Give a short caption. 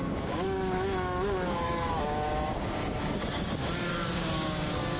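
Aprilia RS250 two-stroke V-twin race motorcycle at racing speed. Its engine note climbs through the revs and drops again several times, with a few short warbling stretches.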